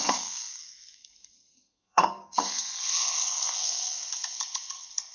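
Mustard-seed and asafoetida tempering oil poured from a small steel pan onto chopped raw mango, hissing and crackling as it lands. About two seconds in there is a sharp knock, then a longer crackling hiss that slowly fades.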